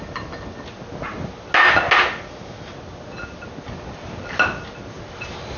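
Knocks on a glass mixing bowl of chopped vegetables: two sharp ones in quick succession about two seconds in and a lighter one near the end, with a few faint clinks in between as a spatula works in the bowl.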